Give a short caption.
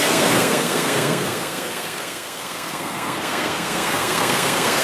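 Ocean surf washing on a beach.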